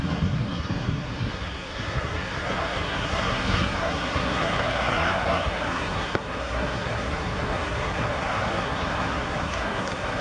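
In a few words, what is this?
engine noise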